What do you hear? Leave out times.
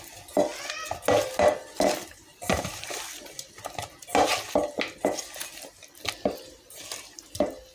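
Bitter gourd slices being mixed by hand with spice powders in a stainless steel pot: irregular knocks and scrapes of the pieces and hand against the steel.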